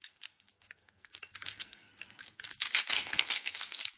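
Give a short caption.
Scattered light clicks and taps of metal parts being handled at a lathe's collet chuck.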